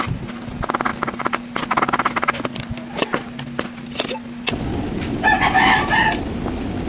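Kitchen knife slicing hotdogs on a wooden cutting board, quick taps in short runs. About four seconds in it gives way to a steady hiss, and a rooster crows briefly soon after.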